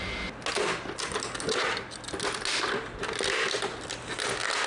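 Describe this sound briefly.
3D-printed plastic parts and support material cracking and snapping as they are pulled and broken off the build plate, in a long run of rapid, irregular cracks. Before it there is a steady hum with a thin high tone, and after it a quieter hum.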